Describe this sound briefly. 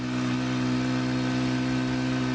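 Honda Super Cub's single-cylinder four-stroke engine running as the bike is ridden, heard from on board.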